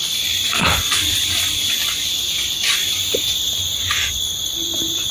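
Steady high-pitched chorus of insects, with a single sharp thump a little under a second in and a few faint clicks later.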